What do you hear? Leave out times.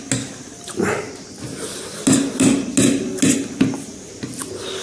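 Metal fork and spoon clinking and scraping against a ceramic plate while noodles are gathered.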